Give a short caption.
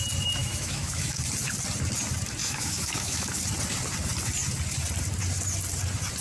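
Six puppies suckling from a standing mother dog: scattered small wet smacking and sucking clicks.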